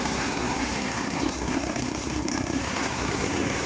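Tractor-driven FARMI PROFI CH27 disc wood chipper running at work, blowing wood chips out of its discharge pipe: a steady machine drone with a constant hiss over it.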